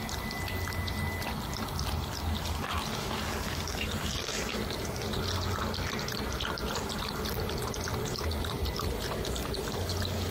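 Red fox cub feeding from a small plastic dish: faint, irregular chewing and crunching clicks over a low steady rumble.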